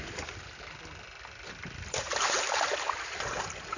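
Water splashing as a hooked leopard ray thrashes at the surface beside a boat. It starts with a sharp splash about two seconds in and goes on as a dense, crackling splashing.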